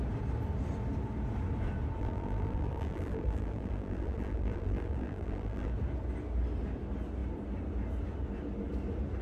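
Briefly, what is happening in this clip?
Blackpool Balloon 700 double-deck tram running along the track, heard from the driver's cab: a steady low rumble of motors and wheels.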